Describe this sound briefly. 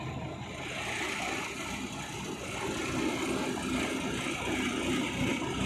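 Escorts EC5250 single-drum road roller's diesel engine running close by, steady, with some rattling.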